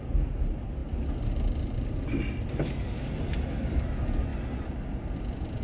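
Steady low rumble of a car's engine and tyres, heard from inside the cabin while driving slowly, with a few faint clicks about two and a half to three seconds in.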